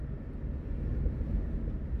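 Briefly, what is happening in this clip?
Steady low rumble of road and engine noise heard from inside a moving car with the windows up.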